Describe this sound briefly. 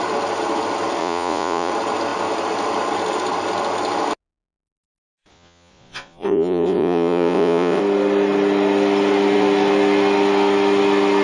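A small horizontal band saw cutting a POM plastic rod, a steady rasping run. After a brief break, a lathe-mill combination's spindle spins up, rising in pitch, and runs steadily with a strong hum, turning the POM stock against a drill chuck in the tailstock.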